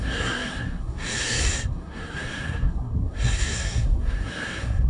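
A man breathing hard through his nose close to the microphone, short in-and-out breaths about once a second with a short pause about three seconds in.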